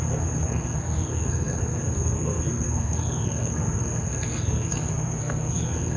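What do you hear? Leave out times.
A steady, high-pitched insect chorus.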